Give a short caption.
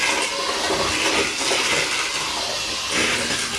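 Electric hand mixer running steadily at high speed, its beaters whisking eggs and sugar in a bowl: a motor whine with a hiss. The sugar can still be heard against the bowl, a sign it has not yet dissolved into the eggs.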